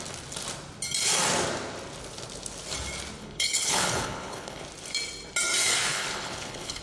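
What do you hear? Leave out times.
Trowel hand-mixing wet concrete of cement, sand and coarse aggregate on the floor.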